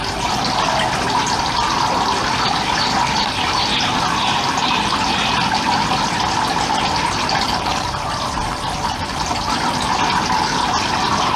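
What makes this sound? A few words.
aquarium water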